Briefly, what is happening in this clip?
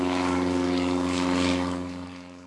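Propeller aircraft engine drone, a steady low pitched hum.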